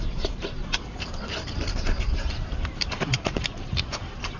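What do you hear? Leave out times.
Eating sounds: scattered clicks and smacks of chewing, and of fingers picking flesh and bones from a grilled fish.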